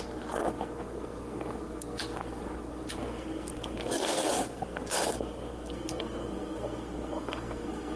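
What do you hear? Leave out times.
A person slurping rice vermicelli noodles in curry broth from chopsticks, with chewing in between.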